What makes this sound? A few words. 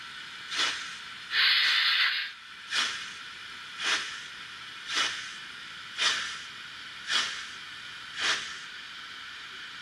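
model locomotive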